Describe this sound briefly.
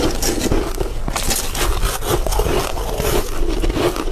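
Close-up crunchy chewing and the crackle of a crumbly, granular-crusted purple bar being broken off a tray by hand, with many quick crackles and clicks throughout.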